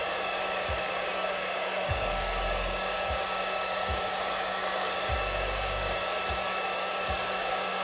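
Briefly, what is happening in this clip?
Handheld blow dryer running steadily, its nozzle blowing into a cut plastic bottle: an even rush of air with a steady whine over it.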